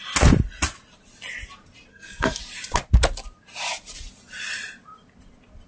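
Handling noise: a string of soft knocks and thumps, several in the first second and more about two and a half to three seconds in, with faint rustling between, as plush toys and hands are moved about on a carpeted floor close to the camera.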